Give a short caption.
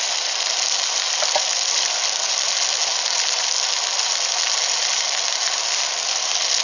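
Chopped red onion sizzling in a frying pan on a gas camping stove.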